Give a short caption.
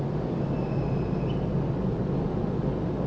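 Enoden 1500-series electric train at the platform: a steady rumbling hum of the train.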